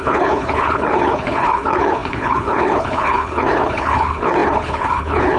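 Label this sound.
spatula stirring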